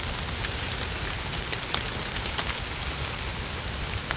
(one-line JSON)
{"title": "Rain while sheltering under oak and birch trees, Akazienstraße, Mühlenbecker Land, Germany - Sheltering under oak and birch trees as the rain sets in", "date": "2021-09-15 15:14:00", "description": "My cycle ride cut short by the weather; rain and wind on oak and birch leaves", "latitude": "52.62", "longitude": "13.37", "altitude": "33", "timezone": "Europe/Berlin"}